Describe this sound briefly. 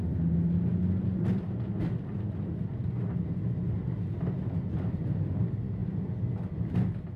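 Electric heritage tram running on its rails, heard from inside its wooden saloon: a steady low rumble of motors and wheels with scattered clicks and knocks from the track and body.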